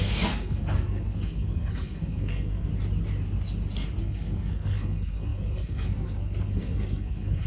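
Crickets chirring in a steady high trill that swells and fades in patches, over a low steady hum.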